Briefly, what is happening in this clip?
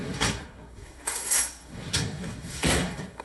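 Handling noise with a low rumble and three knocks or bumps.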